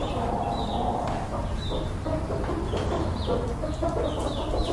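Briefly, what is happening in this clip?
Henhouse ambience: chickens clucking on and off, with many short high chirps over a steady low rumble.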